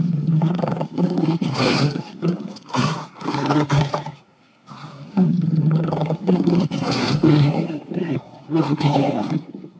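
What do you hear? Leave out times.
Lion roaring in two long bouts of deep, rough, pulsed calls, one after the other.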